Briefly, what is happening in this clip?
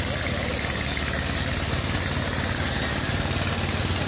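Rice combine harvester engine running steadily under load as it cuts rice, with a dense mechanical rattle over a low even hum.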